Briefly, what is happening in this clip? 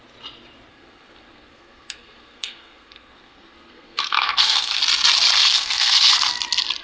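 Plastic packaging crinkling and rustling in bursts as wrapped items are handled.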